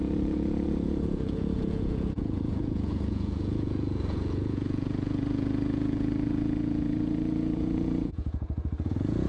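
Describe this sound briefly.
250cc dirt bike engine running under way, its pitch rising and falling with the throttle.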